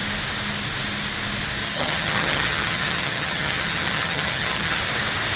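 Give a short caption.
WashTec SoftCare2 Pro rollover car wash at work: rotating foamed-polyethylene brushes sweeping over a car amid water spray, a steady rushing noise over a steady low hum.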